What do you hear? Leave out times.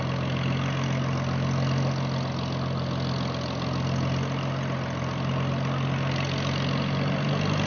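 Supermarine Spitfire's Rolls-Royce Merlin V12 engine idling steadily on the ground, propeller turning.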